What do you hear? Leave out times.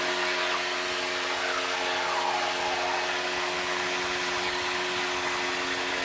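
Decathlon's single piston engine and propeller at full takeoff power during the takeoff roll, heard in the cockpit as a steady drone of several tones.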